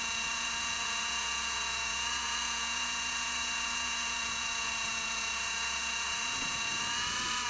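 A small camera drone's motors and propellers running with a steady high whine. Near the end it hits the ground with a thump, and the whine drops steeply in pitch as the motors wind down.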